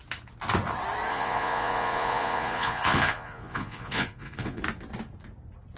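A heat gun blows steadily for about two seconds and then cuts off. Vinyl wrap film then crackles loudly as it is stretched by hand over the bumper, followed by lighter crinkles.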